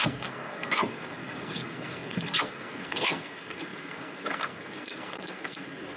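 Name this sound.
knocks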